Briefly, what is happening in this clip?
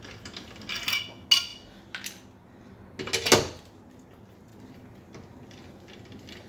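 Hand tools clicking and clinking against metal as the rear ride-height adjuster bolt is turned counterclockwise to lower the car. Irregular light clicks run throughout.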